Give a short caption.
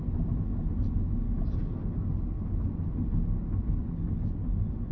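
Steady low rumble of a car's engine and tyres on a wet street, heard from inside the car, with a few faint ticks.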